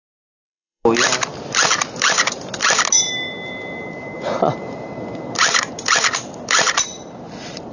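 Tokyo Marui Electric Gun Boys MP5A5, a low-power electric airsoft gun, firing sharp short shots about two a second, starting about half a second in. There are four shots, a pause of about two and a half seconds, then three more.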